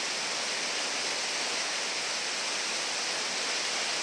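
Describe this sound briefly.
Whitewater pouring over a river ledge and churning in the hole below: a steady, hissing rush of water that does not change.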